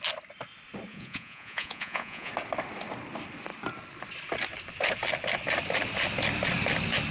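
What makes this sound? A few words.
clicking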